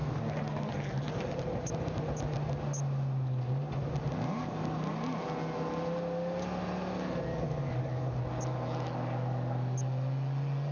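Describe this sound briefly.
Dodge Ram SRT-10's 8.3-litre V10 running hard on track, heard from inside the cab.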